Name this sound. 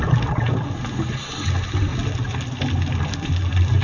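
scuba bubbles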